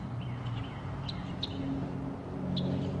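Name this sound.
jet airliner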